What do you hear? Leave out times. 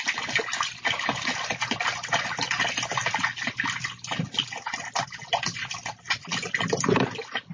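Water from small fountain jets splashing into a plastic tub.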